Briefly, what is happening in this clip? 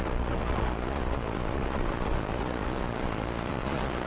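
Steady rush of sea surf washing on the beach.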